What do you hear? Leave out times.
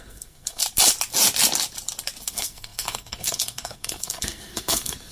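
Foil wrapper of a trading-card pack crinkling and being torn open by hand: irregular crackles.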